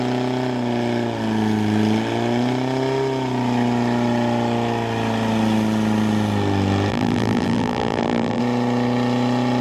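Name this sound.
fire pump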